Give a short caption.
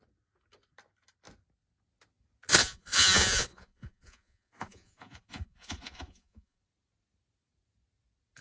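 Tool noise from undoing dash panel screws.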